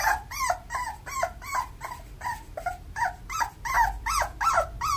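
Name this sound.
puppy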